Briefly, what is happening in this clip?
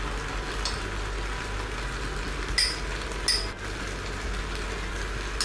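A metal spoon clinking against a small ceramic bowl as shredded mozzarella is scraped out onto the rice: four sharp clinks.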